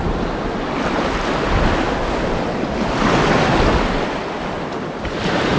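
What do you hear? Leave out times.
Sea waves washing against a rocky shoreline.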